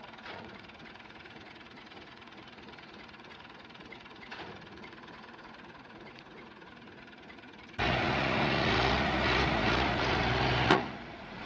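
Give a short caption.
Tractor diesel engine idling.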